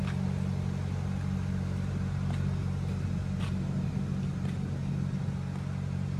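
A motor running steadily with a low hum, with a few faint short clicks over it.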